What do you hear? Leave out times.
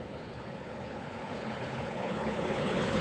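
Road traffic passing.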